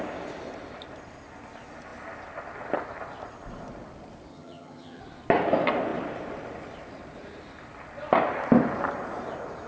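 Distant weapons fire echoing across a built-up area: a faint report about three seconds in, a louder one midway, and two more close together near the end, each trailing off in a long echo.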